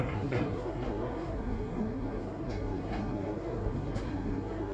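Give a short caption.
Steady low rumble with a faint hum, broken by a few light clicks and knocks.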